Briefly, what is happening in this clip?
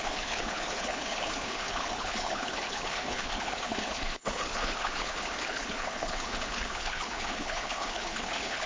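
A shallow stream running over rocks, a steady, even water sound.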